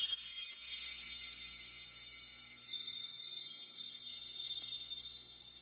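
Sparkling chime sound of a title intro: a rising run of high bell-like tones settles into long ringing notes, with new tinkling strikes about every half second, slowly fading.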